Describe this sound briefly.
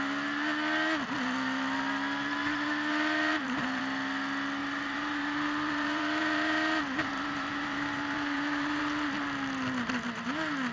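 Turbocharged Saker sports car's engine heard from on board under hard acceleration, rising in pitch through the gears with three quick upshifts.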